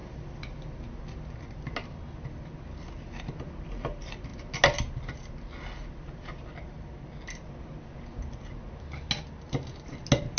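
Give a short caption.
Irregular metal clinks and knocks of hand tools and pump parts being handled.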